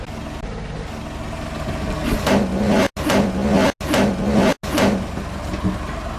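Car engine running as the front tyre rolls slowly over a row of filled rubber balloons, which burst with several loud pops between about two and four and a half seconds in. The sound cuts off suddenly near the end.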